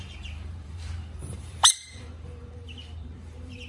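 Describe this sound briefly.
Ducklings peeping faintly, broken by sharp clicks or taps.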